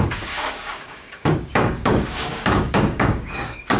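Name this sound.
wood knocking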